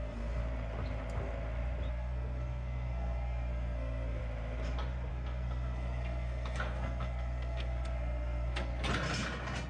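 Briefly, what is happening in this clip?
A diesel engine running steadily, with a wavering whine over it and a few knocks and clatters.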